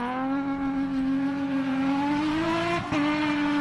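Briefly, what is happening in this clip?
BMW 3 Series (E36) rally car's engine under hard throttle on a gravel stage. The revs rise and fall through the corner.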